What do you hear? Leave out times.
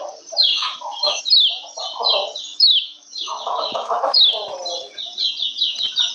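Female kecial kuning (yellow white-eye) giving rapid, repeated 'ciak ciak' chip calls.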